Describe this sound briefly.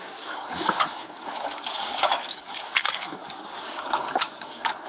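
Body-worn camera audio: a steady hiss.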